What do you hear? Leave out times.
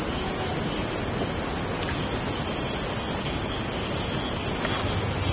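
Rainforest insect chorus: a continuous, steady, high-pitched shrill drone at two close pitches.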